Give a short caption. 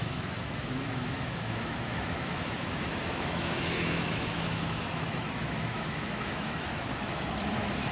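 Street traffic: cars and motor scooters driving past with a steady engine and tyre hum.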